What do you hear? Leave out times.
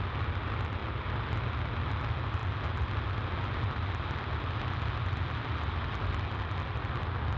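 Four Pratt & Whitney JT3D/TF33 turbofans of an E-8 Joint STARS running as the jet moves on the airfield.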